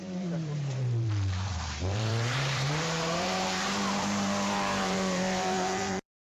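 Rally car engine passing close at high revs. The engine note falls steeply for about two seconds as the car slows for the bend, then climbs again as it accelerates out and holds a steady high note. The sound cuts off suddenly near the end.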